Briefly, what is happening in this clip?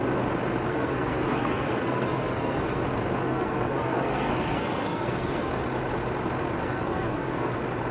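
Steady road and engine noise inside a car cruising at about 90 km/h on a motorway: an even tyre rumble over a low, constant drone.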